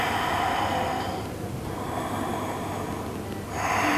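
A woman breathing slowly and audibly: one long breath fades out about one and a half seconds in, and the next begins near the end.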